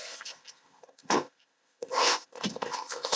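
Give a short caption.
Trading cards in hard plastic holders and a small cardboard box being handled: an irregular run of plastic clicks and knocks, with rustling and scraping as the box is opened.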